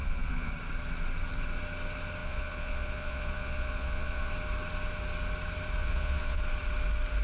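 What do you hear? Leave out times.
Honda 150 four-stroke outboard motor running under load as it tows a skier.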